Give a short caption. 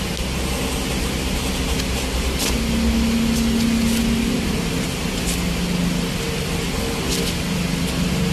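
Passport pages being thumbed through, with a few light paper flicks and clicks, over a steady mechanical hum.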